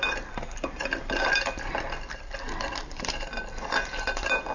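A whole crab being pulled apart by hand: the shell and body crackling and snapping in many small irregular clicks, with one sharper snap about four and a half seconds in.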